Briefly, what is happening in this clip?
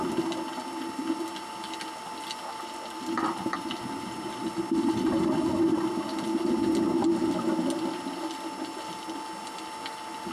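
Scuba diver breathing through a regulator underwater.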